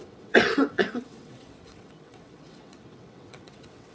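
A single cough in two quick bursts about half a second in, as loud as the surrounding speech, followed by quiet with a few faint ticks.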